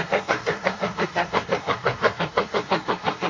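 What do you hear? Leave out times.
Ivatt Class 2MT 2-6-2 tank steam locomotive 41241 working a train, its exhaust beating in rapid, even chuffs with steam hiss. The beats fade steadily as the engine pulls away.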